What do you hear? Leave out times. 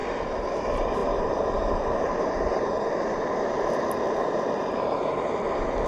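Steady rushing of the MAPP-gas torch firing a small homemade melting furnace.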